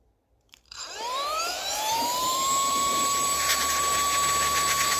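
A small high-speed electric motor clicks on about half a second in and spins up, its rising whine settling into a steady high-pitched tone over a loud rush of air.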